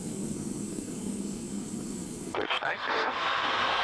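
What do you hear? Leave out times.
Steady drone of the Cirrus SR22's cabin noise, from engine and airflow, heard through the headset feed.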